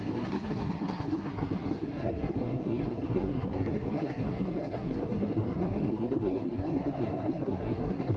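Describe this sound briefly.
Passenger train running at speed, heard from an open coach window: a steady, loud noise of wheels running on the rails.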